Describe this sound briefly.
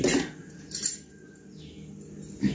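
Bangles on a wrist clinking against each other a few times as the arms are raised to tie up hair.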